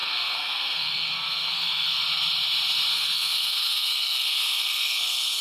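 Barn owl hissing: one long, unbroken, breathy hiss that grows louder past the middle.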